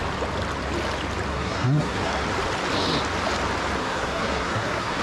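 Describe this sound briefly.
Fast river water rushing steadily through a riffle, with a steady low rumble underneath.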